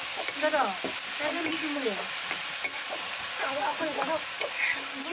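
Leafy greens and potato pieces sizzling as they fry in a black iron wok, stirred with a metal spatula that scrapes along the pan in repeated strokes, with a few sharp knocks of metal on metal.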